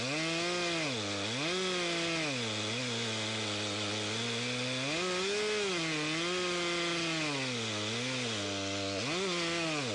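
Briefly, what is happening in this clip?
Stihl MS462 C two-stroke chainsaw with a 36-inch bar, running at full throttle in an Alaskan chainsaw mill and ripping lengthwise through a 34-inch oak log.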